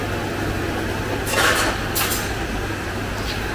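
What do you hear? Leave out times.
Indoor room tone: a steady low hum, with a few brief faint clicks and rustles.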